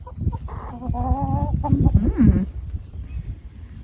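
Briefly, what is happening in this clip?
Backyard chickens clucking while they peck at scattered feed.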